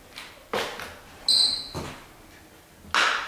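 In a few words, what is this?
knock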